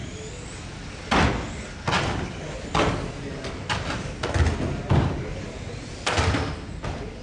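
Sharp clattering knocks of 1/12-scale electric RC racing cars striking the plastic track barriers, about eight in quick irregular succession, the loudest about one and a half seconds in.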